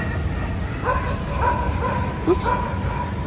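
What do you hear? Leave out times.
Rottweiler whining.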